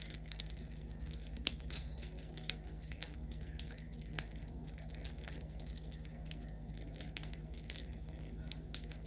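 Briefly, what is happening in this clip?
Budgerigar cracking and husking seeds from a hand: a continuous, irregular patter of tiny crisp clicks, faint over a steady low hum.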